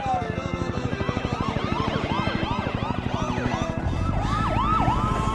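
Several police sirens yelping and wailing over one another, their pitch sweeping up and down a few times a second, over a fast rock beat.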